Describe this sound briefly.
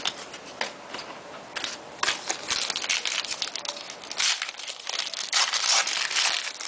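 Foil wrapper of a football trading-card pack being crinkled and torn open by hand.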